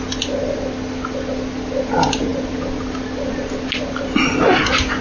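Several computer mouse button clicks, some in quick pairs, the sharpest about four seconds in, over a faint steady hum.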